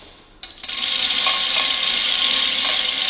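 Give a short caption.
Manual chain hoist being hauled up: the chain rattling through the block with rapid ratchet-pawl clicking as it lifts a heavy steel plate.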